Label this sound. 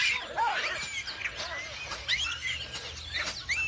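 bird flock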